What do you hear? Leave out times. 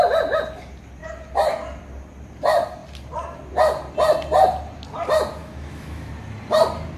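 A dog barking.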